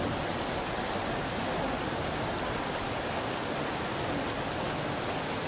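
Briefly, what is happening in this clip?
Steady rain, an even hiss.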